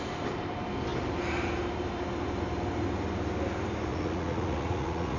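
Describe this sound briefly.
Interior running sound of a Fukuoka City Subway 1000N series train with Hitachi 3-level IGBT-VVVF control: steady traction motor and inverter tones over wheel and track rumble as it runs toward a station stop.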